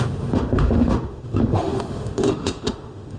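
Handling noise of objects being moved and set down: a short rush at the start, then scattered knocks and clicks, with a cluster of sharp clicks about two and a half seconds in.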